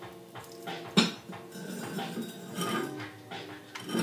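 Soldering-gun tip and a stick of beeswax knocking and scraping against the inside wall of a stoneware crock, with one sharp knock about a second in and lighter clinks and scrapes after.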